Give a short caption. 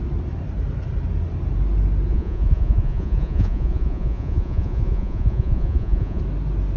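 Car driving slowly along a gravel track, heard from inside the cabin.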